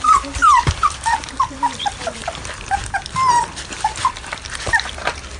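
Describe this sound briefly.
Three-week-old puppies eating soft food from plastic trays: many small wet lapping and smacking clicks throughout.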